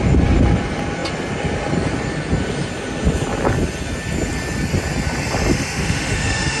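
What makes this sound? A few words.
jet engine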